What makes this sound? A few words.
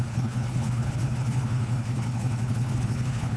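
truck engine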